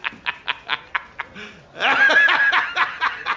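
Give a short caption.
A man's high-pitched cackling laugh, the J. Jonah Jameson laughing meme.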